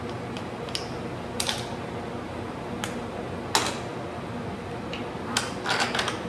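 Scattered sharp clicks and light plastic knocks from lab handling: a pipette and plastic tubes and a bottle being handled and set down on a lab bench, the loudest about three and a half seconds in and a quick cluster near the end, over a steady hum.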